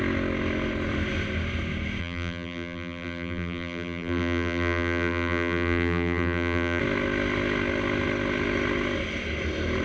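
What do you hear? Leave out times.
Yamaha Grizzly 700 ATV's single-cylinder four-stroke engine running through an HMF aftermarket exhaust while riding.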